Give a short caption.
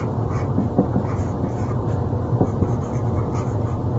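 Marker pen writing on a dry-erase whiteboard: faint short strokes scattered throughout, over a steady low hum.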